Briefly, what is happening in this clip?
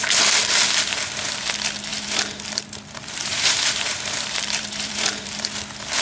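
Dry fallen leaves crunching and rustling as a person stirs on the forest floor.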